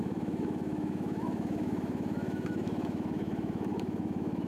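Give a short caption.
Small engine running steadily with a fast, even pulse, as of a ride-on miniature railway locomotive under way.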